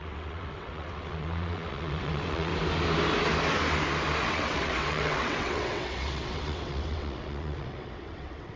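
A vlexx regional multiple unit passing close by: a rushing noise of wheels on the rails over a low steady hum swells to its loudest about three and a half seconds in, then fades as the train draws away.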